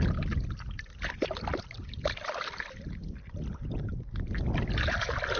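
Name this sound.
water splash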